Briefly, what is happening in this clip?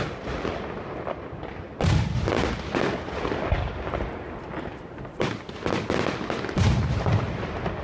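Aerial fireworks shells bursting.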